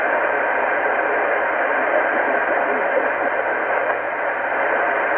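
Steady hiss of band noise from a Kenwood TS-590 transceiver's speaker on 20-metre upper sideband, heard through the radio's narrow voice passband. Two short clicks come just before the end.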